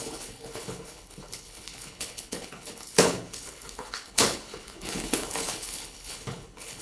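Clear plastic bag crinkling and rustling as a cardboard box is worked out of it by hand, in irregular crackles with a few sharper cracks about three and four seconds in.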